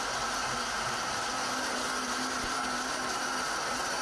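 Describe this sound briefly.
Vitamix Ascent A3500 blender running its smoothie preset program, blending a full jar of greens and frozen fruit: a loud, steady whir with a constant motor whine that swells and eases a little over the run.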